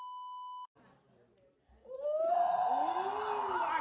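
A steady censor bleep over a swear word, cutting off abruptly under a second in. After a short quiet gap, a woman gives a long, rising "ooh" of surprise.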